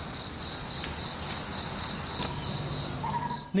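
Insects in the orchard trees making a steady, high-pitched chirring that pulses about four times a second, over low background noise.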